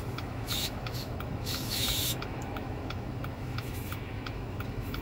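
A car's turn-signal indicator clicking steadily, about three ticks a second, over the low hum of the engine idling. Brief hissing swishes come near the start and about two seconds in.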